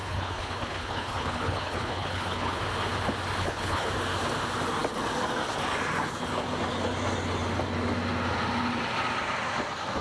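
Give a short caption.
JNR C58-class steam locomotive C58 363 approaching with its train.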